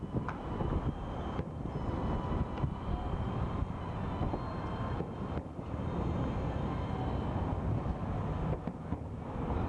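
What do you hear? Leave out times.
Distant aerial fireworks display: a dense, continuous low rumble of shell bursts rolling into one another, with no sharp, separate bangs.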